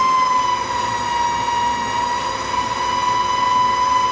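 Electric stand mixer running at a steady speed, its motor giving an even, high whine.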